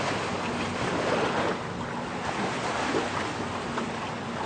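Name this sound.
sea waves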